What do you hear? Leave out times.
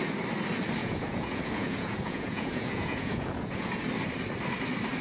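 Passenger train running at speed across a railway bridge, passing close by: a steady rumble of wheels on rails with a quick clickety-clack, kept up as coach after coach goes past.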